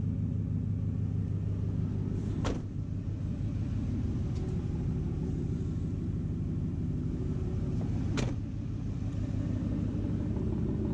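A 2004 Ford F-150's 5.4 L Triton V8 idling steadily through a straight-piped 2.5-inch true dual exhaust with the rear cats deleted. Two sharp knocks cut in, one about two seconds in and one about eight seconds in.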